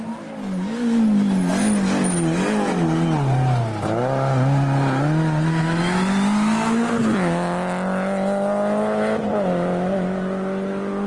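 Renault Clio rally car's four-cylinder engine at full effort. The revs drop and wobble through downshifts as it brakes into a tight bend, then climb steadily as it accelerates out. There is a gear change about seven seconds in, then the revs rise again as it pulls away.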